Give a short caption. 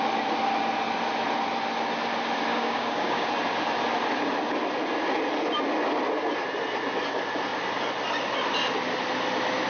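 Electric train running, heard from inside the carriage: a steady rumble of the wheels on the rails.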